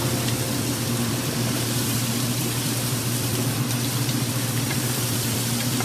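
Fideuà (noodles and seafood in seafood stock) simmering and sizzling in a wide paella pan: a steady, even hiss over a steady low hum.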